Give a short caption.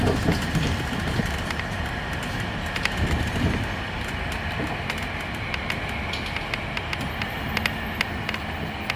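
Inside a moving city bus.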